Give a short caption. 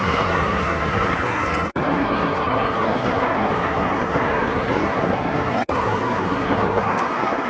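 Car cruising at speed on an open highway: steady tyre, road and wind noise.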